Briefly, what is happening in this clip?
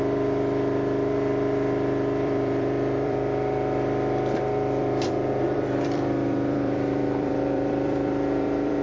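Ford 351 Cleveland V8 running on an engine dyno, held at a steady speed of around 3,000 rpm with an even note.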